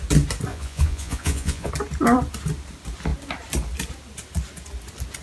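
A small dog's claws clicking on a hardwood floor as it walks, a quiet run of light, irregular ticks.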